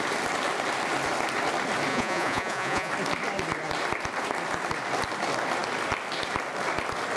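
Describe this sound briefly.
Audience applauding.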